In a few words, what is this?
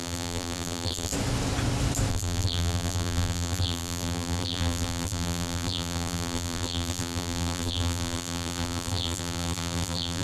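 cotton swab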